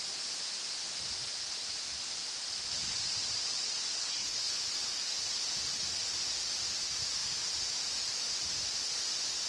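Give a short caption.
Tall waterfall plunging onto rock: a loud, steady rush of falling water with a strong high hiss, and soft low rumbles now and then.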